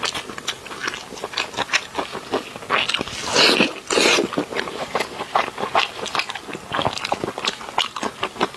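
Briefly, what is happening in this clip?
Close-miked eating sounds: wet chewing and biting of braised meat on the bone, with many sharp, irregular mouth clicks and smacks.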